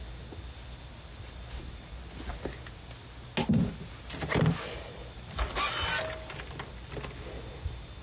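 Two knocks of hard tools set down on a work table, about a second apart near the middle, the second louder, followed by a brief rustle: an acrylic quilting ruler is moved off a towel and an iron is brought onto it.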